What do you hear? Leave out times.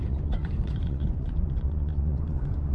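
Water splashing and gurgling beside a kayak as a hooked fish is reeled in on a baitcasting reel, with scattered light clicks over a steady low rumble.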